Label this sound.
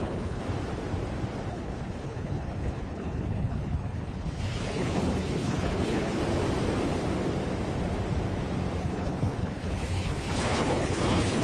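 waves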